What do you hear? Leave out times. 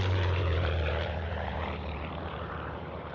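Propeller-driven light airplane flying past.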